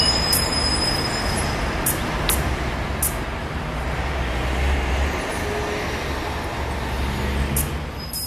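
A low, rumbling noise with scattered sharp clicks and a few brief high tones, dying away near the end.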